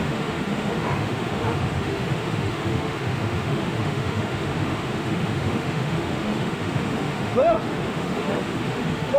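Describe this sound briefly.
Steady, loud rush of a rocky mountain stream running over stones.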